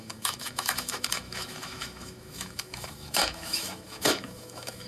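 Light clicks and taps of small parts and tools being handled during a teardown: a quick run of small clicks at first, then two sharper clicks about a second apart.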